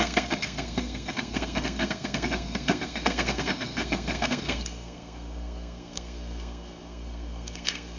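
Butane torch flame hissing and crackling as it heats a sugar piece, cut off abruptly about four and a half seconds in. A low steady hum remains afterwards.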